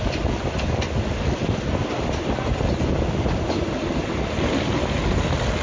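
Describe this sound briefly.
Passenger train running along the track, heard from an open carriage window: a steady rumble of wheels on rails.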